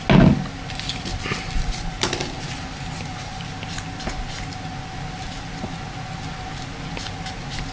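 Folded paper origami units rustling and clicking as they are handled and pushed together, with one sharp knock just under half a second in and a brief spell of crackling about one and a half seconds in.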